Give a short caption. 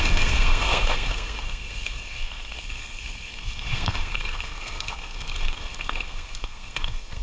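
Canyon Spectral full-suspension mountain bike rolling down rocky singletrack: steady wind rumble on the bike-mounted microphone, tyres crunching over stones and many small rattles and knocks from the bike.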